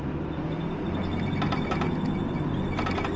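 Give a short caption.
Hino PDG-KV234N2 city bus's diesel engine running as the bus drives, heard from inside the passenger cabin.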